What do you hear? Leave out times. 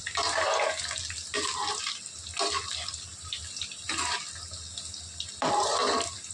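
Marinated chicken pieces deep-frying in hot oil in a metal kadhai, a steady sizzle.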